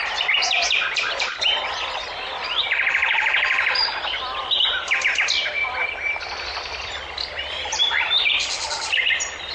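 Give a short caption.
A chorus of many songbirds chirping and singing at once, with overlapping calls and rapid trills throughout.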